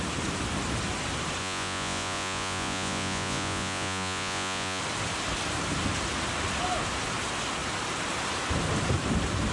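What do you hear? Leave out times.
Heavy rain pouring steadily and running off a roof edge.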